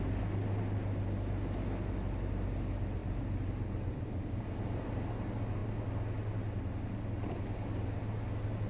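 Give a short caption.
A steady low motor drone with an even wash of outdoor noise above it, unchanging throughout.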